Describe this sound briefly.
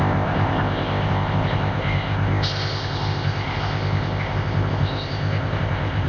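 Orion transit bus's diesel engine idling steadily at the stop.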